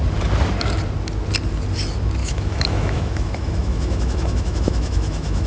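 Coloured pencil scratching on sketchbook paper in short, faint, irregular strokes, with a couple of sharper ticks, over a low steady room hum.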